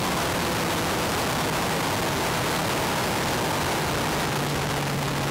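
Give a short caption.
1991 Yamaha FZR1000's inline-four engine running steadily at road speed, heard from a camera mounted on the moving bike. A loud rush of wind on the microphone almost buries it.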